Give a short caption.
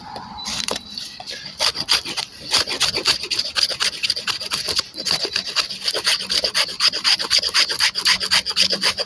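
A knife blade shaving down a wooden stick to make kindling, with rapid repeated scraping strokes.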